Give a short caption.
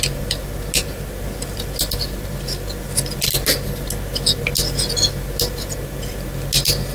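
Small wooden parts of a Ugears mechanical model kit clicking and tapping against each other as they are fitted together by hand: scattered faint clicks.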